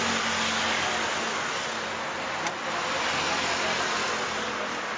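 Steady roadside traffic noise, with one sharp click about two and a half seconds in.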